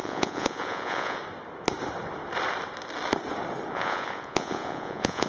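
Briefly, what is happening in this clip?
Fireworks display.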